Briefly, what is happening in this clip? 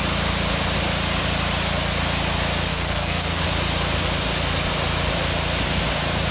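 Simpson PowerShot gas pressure washer's Honda engine running steadily under load while the wand's high-pressure jet hisses against brick steps.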